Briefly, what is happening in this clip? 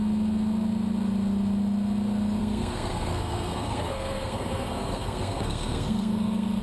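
Race car engine heard from inside the stripped cockpit, running hard with a steady drone.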